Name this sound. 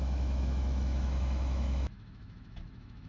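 tractor engine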